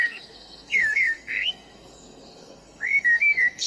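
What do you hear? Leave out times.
Male common blackbird (Turdus merula) singing: about a dozen short, fluty warbled phrases, each running into higher, thinner twittering notes.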